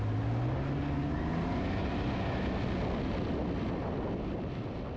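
Can-Am Ryker Rally's Rotax 900 cc three-cylinder engine accelerating through its Akrapovič silencer, the deep exhaust note rising in pitch over the first second or two, then running steadily as the trike gathers speed. The sound fades away near the end.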